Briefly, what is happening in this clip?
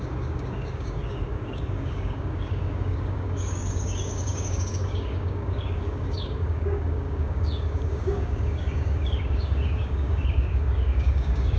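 Outdoor ambience.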